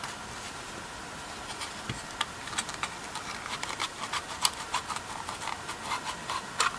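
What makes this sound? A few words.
battery pack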